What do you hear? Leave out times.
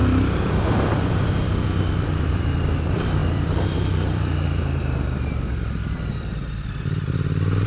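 Triumph Speed Twin 1200's parallel-twin engine, breathing through megaphone exhausts, pulling hard under acceleration.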